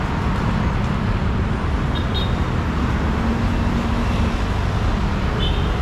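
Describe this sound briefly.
Steady road traffic: vehicle engines running and passing in a continuous low rumble.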